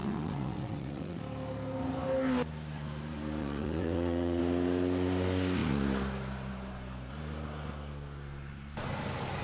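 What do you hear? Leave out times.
Motorcycle engines revving as bikes accelerate past, the engine pitch climbing and dropping repeatedly as they shift and pass, in several short clips that cut abruptly from one to the next.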